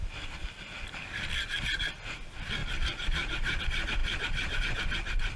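Hand saw cutting through a green branch in quick back-and-forth strokes, starting about half a second in, with a short pause near the middle.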